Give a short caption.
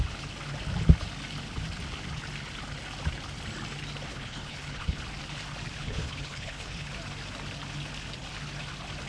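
Small mini-waterfall: a thin stream of water pouring from a gap between wooden boards into a pond, splashing steadily, with a faint steady low hum underneath.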